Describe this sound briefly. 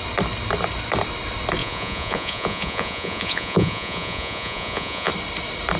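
Toy monster truck being pushed and turned in a plastic tub of thick paint: faint scattered clicks and soft knocks.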